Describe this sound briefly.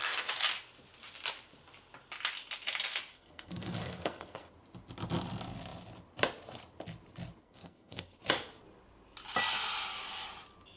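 Kitchen preparation sounds at a rice cooker's inner pot: a series of short pours of water and other liquid over rice and corn kernels, with knocks and scrapes of utensils in between.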